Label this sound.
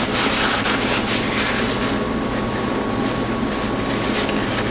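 paper towel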